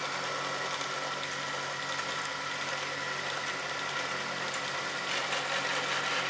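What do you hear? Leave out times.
Small wood lathe running steadily while a hand-held chisel cuts into a spinning wooden spindle blank.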